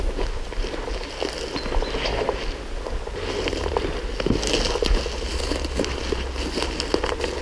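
Footsteps pushing through dense bracken ferns and forest undergrowth, the fronds rustling and dry twigs crackling underfoot, with a few sharper snaps about four seconds in and near the end.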